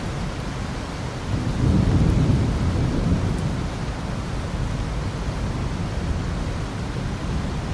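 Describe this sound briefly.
Steady rain hiss with a deep rumble of thunder rolling in underneath.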